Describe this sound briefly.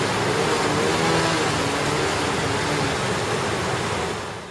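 Steady rush and splash of high-tide floodwater in a street.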